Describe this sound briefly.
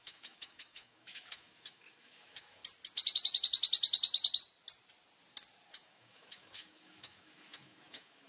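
Copper-throated sunbird (kolibri ninja) singing.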